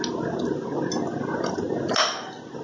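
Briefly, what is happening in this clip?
A metal spoon stirs thick, wet mutton masala in an open aluminium pressure cooker, making a wet squelching sound.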